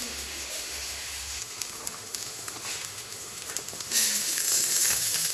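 Pork frying in oil in a stainless steel pan: a steady sizzle that becomes louder and brighter about four seconds in, with a few light clicks.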